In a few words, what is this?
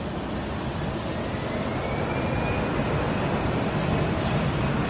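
jet engine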